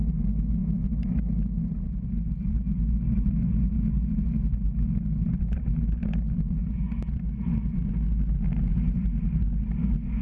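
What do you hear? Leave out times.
Wind buffeting the microphone of a handlebar-mounted action camera on a moving road bike: a loud, steady low rumble, with a few short clicks and rattles as the bike goes over the road surface.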